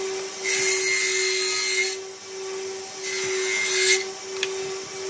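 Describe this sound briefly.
Table saw on a combination woodworking machine running with a steady hum, its circular blade cutting through a carved hardwood panel.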